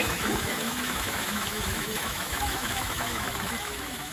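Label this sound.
fountain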